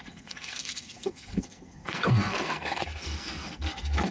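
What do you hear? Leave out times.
Plastic parts bags and foam packaging wrap crinkling and rustling in irregular bursts as they are handled and pulled from a cardboard box, with a few light knocks and clicks of parts being set down.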